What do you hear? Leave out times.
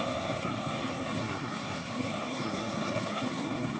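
Sumitomo SH350LHD hydraulic excavator's diesel engine running steadily as it works.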